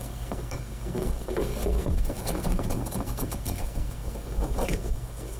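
Pumpkin carving: a knife or carving tool scratching and cutting into a pumpkin in short scrapes and small clicks, the strongest strokes a little over one and a half seconds in.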